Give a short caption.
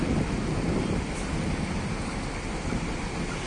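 Diesel engine of a large coach bus running as the bus moves slowly across the yard, swelling louder several times.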